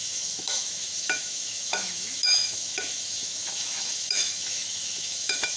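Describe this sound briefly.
Metal spoon stirring a wet egg batter in a ceramic bowl, clinking against the bowl again and again.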